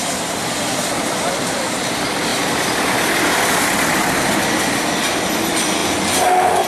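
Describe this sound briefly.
Carris historic tram number 555 running on its street rails among passing cars.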